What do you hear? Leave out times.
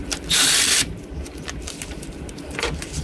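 A cordless ratchet running in short spurts, loosening the 12 mm bolts that hold the fuel injectors, amid many light metallic clinks and rattles of tools, bolts and parts being handled.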